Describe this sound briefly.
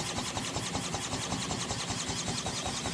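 Villiers engine of an Atco Standard lawnmower being spun over by a cordless drill on its flywheel nut.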